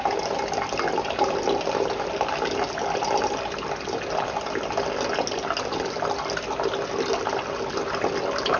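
Water running steadily with fine splashing and crackling.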